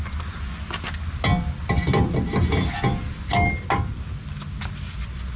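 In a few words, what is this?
ratchet wrench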